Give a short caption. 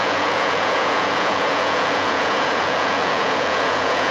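Engine of a Montréal metro MPM maintenance service vehicle running steadily as it approaches along the track, growing slowly louder.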